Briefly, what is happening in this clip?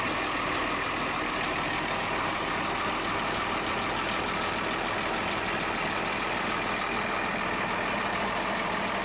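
Komatsu WA320 wheel loader's diesel engine idling steadily, heard up close with the engine side panel open, still warming up after a cold morning start.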